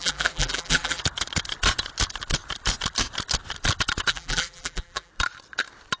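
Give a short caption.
Dense, irregular clattering and rubbing from a dog-mounted camera jostling against the dog's fur and collar as it moves.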